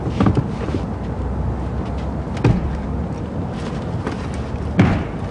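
Plastic glovebox of a 2017 Kia Rio being fitted back onto its lower mounts in the dashboard: two sharp plastic knocks a couple of seconds apart, the second louder, with a few light clicks around them.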